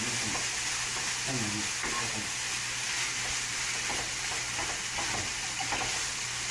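Ground longaniza sausage sizzling in a nonstick frying pan while a spatula stirs and scrapes through it, the scrapes coming more often in the second half.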